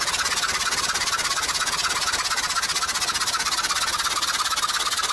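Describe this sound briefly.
A T-74 crawler tractor being towed by a KrAZ truck to turn its engine over: the truck's diesel runs under load while the tractor's steel tracks clank.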